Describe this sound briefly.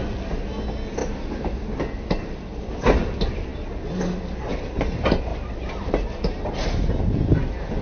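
Train running on the rails.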